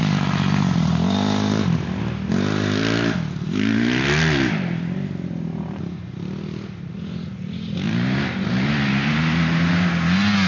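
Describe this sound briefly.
Motocross dirt bike engines revving hard and easing off over and over, their pitch rising and falling as the riders work the throttle over the jumps.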